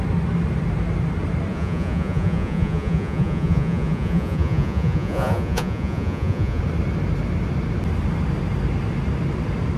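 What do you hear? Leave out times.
Steady roar of a Boeing 777-300ER cabin in flight: engine and airflow noise, even and deep.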